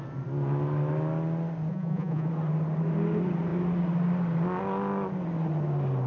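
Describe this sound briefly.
Formula Ford single-seater racing car engines running hard through a slalom, one car after another. The engine note rises and falls over and over as the drivers accelerate, lift and change gear.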